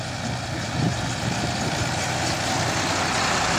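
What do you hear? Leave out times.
Deutz-Fahr 4050E 50 hp tractor's diesel engine running steadily under load while it drives a small round straw baler, with short mechanical knocks from the working machine.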